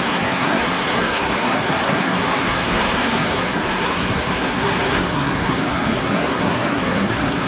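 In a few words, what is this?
river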